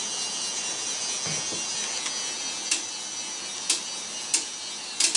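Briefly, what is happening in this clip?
Battery-powered toy crane's small geared electric motor whirring steadily as its winch lifts a bucket on the claw.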